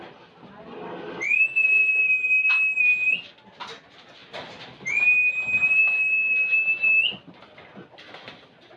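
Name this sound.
whistle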